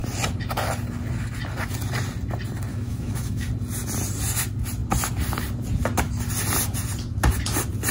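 A sheet of paper being folded by hand, its creases pressed and smoothed flat: faint, irregular paper rustling and scraping with a few soft clicks, over a low steady hum.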